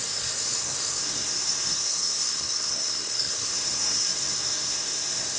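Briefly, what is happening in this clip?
Homemade transistor inverter with two transformers and an SCR output stage, running at full power into halogen lamps: a loud, steady high-pitched electrical whine and buzz.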